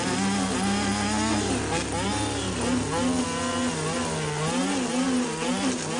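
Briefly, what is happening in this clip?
Petrol string trimmer running.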